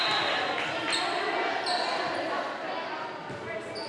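Echoing gymnasium hubbub of voices, with short high squeaks of athletic shoes on the hardwood floor and the knocks of a ball bounced on the floor.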